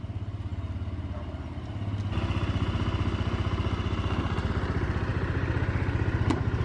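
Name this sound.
scooter engine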